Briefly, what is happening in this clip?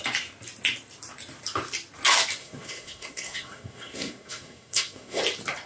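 Close-up eating sounds of people eating by hand: irregular wet chewing and smacking of rice and dal, with sharper crunches of a crisp fried papad being bitten.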